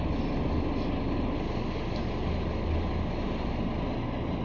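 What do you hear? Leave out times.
Cabin sound of a Scania K310UB city bus on the move: the engine and drivetrain running under road and body noise.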